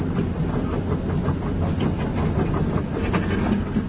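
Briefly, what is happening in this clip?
Komatsu PC200 excavator's diesel engine running close by, with a steady low rumble and a busy metallic clatter of its crawler tracks.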